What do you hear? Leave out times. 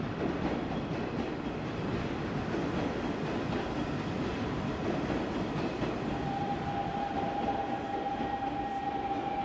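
Kintetsu electric train running on the station tracks with a steady, loud rumble of wheels on rail.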